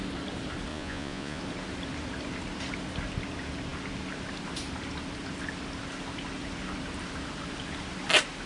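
Scattered drips of rainwater over a steady low hum, with one sharp tap about eight seconds in.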